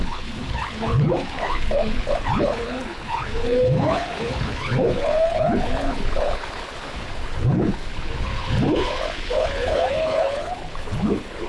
humpback whales, Boucan cannot, ile de la reunion
19 September 2010, 11:44